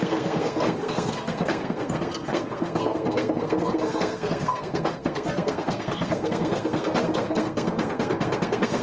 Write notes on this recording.
die letzte wunderbare wilde Session... letzte, allerletzte. wir sehen uns wieder!